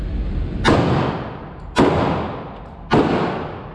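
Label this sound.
gunshot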